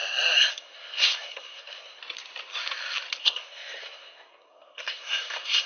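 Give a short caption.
Close handling noise: rustling and scraping with scattered small clicks, in two stretches with a short pause between them, as the copper refrigerant pipes on the fridge compressor are worked by hand.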